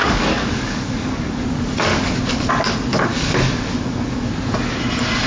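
Wooden crib parts knocking and clacking as they are handled and fitted together: about half a dozen short sharp knocks scattered through, over a steady low hum.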